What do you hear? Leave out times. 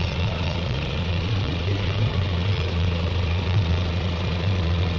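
Loud, steady low engine drone running close by.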